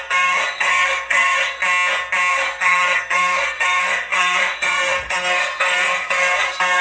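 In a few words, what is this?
fire alarm horn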